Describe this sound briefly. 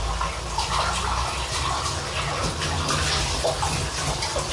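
Chicken livers and shrimp cooking in broth in a wok, the liquid bubbling and crackling with many small pops, over a steady low hum.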